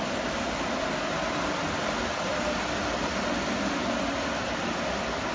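Lionel O gauge toy train running on the layout: a steady whirring rumble of the locomotive motor and metal wheels rolling on the three-rail track.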